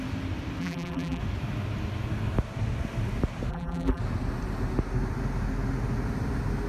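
Cab-interior running noise of a CAF NS-07 rubber-tyred metro train moving through a station: a steady rumble of tyres and running gear with a faint hum, and a few sharp knocks from the track between about two and a half and four and a half seconds in.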